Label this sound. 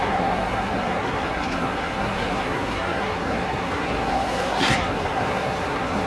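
fan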